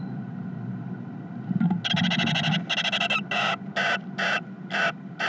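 Great tits in a nest box: a single knock, then a run of harsh, rasping calls, two longer ones followed by five short ones, as food is brought into the nest.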